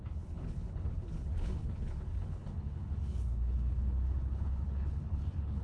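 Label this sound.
bus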